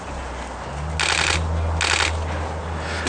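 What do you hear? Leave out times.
A young lion pawing at a fir branch on snow.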